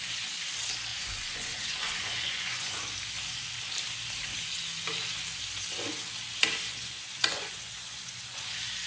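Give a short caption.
Chicken pieces with onion and carrot sizzling in a frying pan while a metal spoon stirs them, clinking and scraping against the pan many times.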